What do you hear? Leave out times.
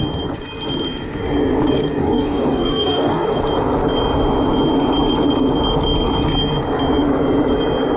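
Mountain bike rolling down a dirt fire road.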